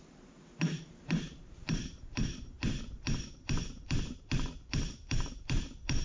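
Ball-peen hammer striking a small steel pin held in pliers on a vise anvil: about a dozen sharp metallic blows, roughly two a second, starting about a second in, each with a bright ring. The pin is being peened to roughen it so it fits tighter in its hole.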